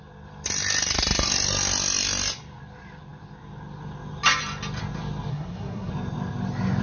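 Steel hand-plough blade pressed against a motor-driven grinding wheel to sharpen its edge: a loud harsh hiss of about two seconds, then the blade comes off. The motor keeps running with a low hum, louder near the end, and there is one sharp knock about halfway through.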